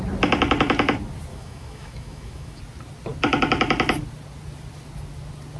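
Phone ringing on speaker while a call is placed: a short buzzy ring tone twice, about three seconds apart.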